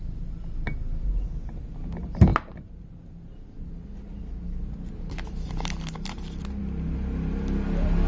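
Small metal clutch parts clicking and clacking as they are handled on a bench, with plastic parts-bag crinkling; the sharpest clack comes about two seconds in. In the last couple of seconds an engine hum rises in the background.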